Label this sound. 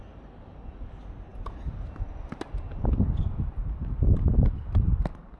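wind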